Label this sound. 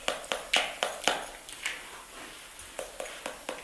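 animal drinking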